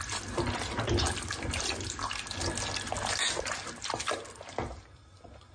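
Potato masher pressing into a thick, wet mass of cooked wheat and chicken in a stainless steel pot: faint squelching with a few sharp knocks of the masher against the pot about three to four and a half seconds in.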